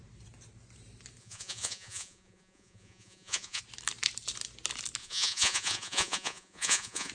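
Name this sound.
booster pack wrapper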